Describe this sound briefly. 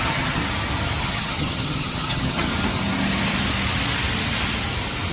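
Weitu 300U chain-stitch sewing head on a mattress tape edge machine running steadily while sewing tape along a mattress edge: a continuous mechanical whir with a faint high whine.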